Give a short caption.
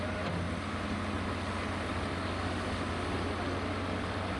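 Heavy diesel dump truck engines running steadily with a low hum, as a loaded tipper manoeuvres and raises its body to dump sand.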